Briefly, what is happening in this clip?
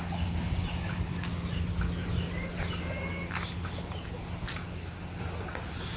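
Birds calling in short, scattered calls, with several sharp clicks, over a steady low hum.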